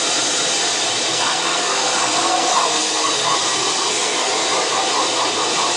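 Grindcore band playing live: a loud, steady wall of distorted noise with shouted vocals.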